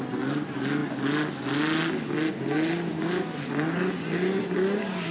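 Off-road 4x4's engine revving up and down over and over as the truck churns through deep mud, its pitch rising and falling about once a second, with surges of spinning tyres and slinging mud.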